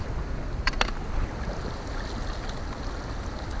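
Shallow river running over stones: a steady rush of water with a low rumble underneath. A couple of light clicks about a second in.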